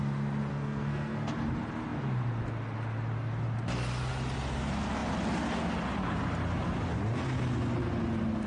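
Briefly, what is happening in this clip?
Sports-car engines driving in city streets.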